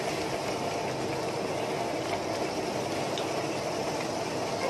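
Samosas deep-frying in hot oil: a steady sizzle and bubbling with a few faint crackles.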